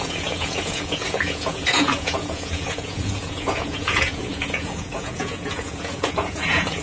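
Silicone spatula stirring thick masala frying in oil in a metal kadai: soft scraping with a faint sizzle and scattered light clicks, the sharpest about one and a half seconds in.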